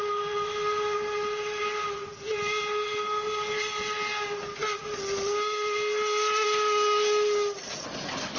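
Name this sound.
steam train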